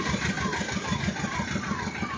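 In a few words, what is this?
engine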